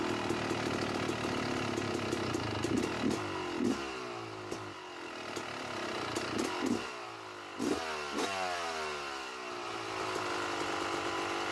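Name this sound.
motorcycle engine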